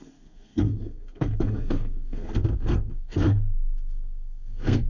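Metal console safe being set down and worked into a plastic center console. A string of knocks, thuds and scrapes starts about half a second in, with the heaviest knocks at about three and four and a half seconds in.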